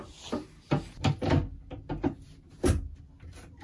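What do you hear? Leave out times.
Wooden shelf board being fitted onto the brackets of a slotted wall shelf rail: a string of short knocks and clacks.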